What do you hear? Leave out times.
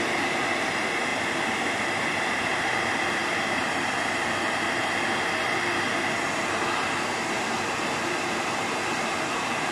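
Hair dryer blowing steadily to dry a layer of paint.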